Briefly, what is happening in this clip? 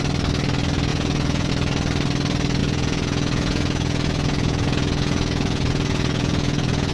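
Outrigger boat's inboard engine running steadily under way, with a constant wash of water and spray against the hull and outrigger floats.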